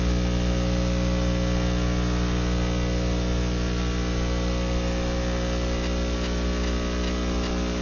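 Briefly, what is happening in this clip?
Steady mains hum with a layer of static hiss: the received audio of an HF transceiver being tuned slowly across the 40-metre CW band.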